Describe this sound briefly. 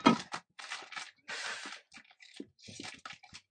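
Plastic packaging crinkling, rustling and tearing as it is handled and opened, in short irregular bursts.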